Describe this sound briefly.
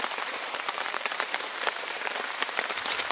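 Heavy rain falling steadily: a dense, even patter of drops on surrounding surfaces.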